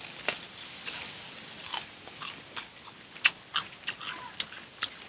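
Someone biting into and chewing a crisp, fresh wax apple (rose apple): a string of about ten sharp, irregular crunches, faint overall.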